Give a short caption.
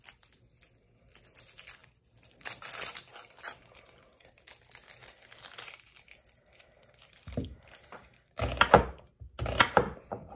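Knife cutting through a sweet onion and knocking on the countertop, with dry, papery onion skin crinkling and tearing as it is peeled off.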